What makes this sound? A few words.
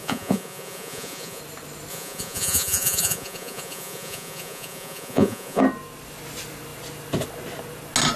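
kitchenware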